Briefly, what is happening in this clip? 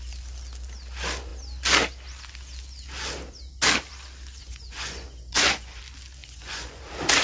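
A hand tool working a cement mix in a steady rhythm.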